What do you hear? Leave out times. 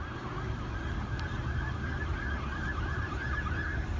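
Emergency vehicle siren in a fast yelp.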